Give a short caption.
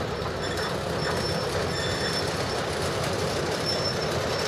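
Railway shunting move: a diesel shunting locomotive running and the steam locomotive E2 1180 being pushed slowly along yard track.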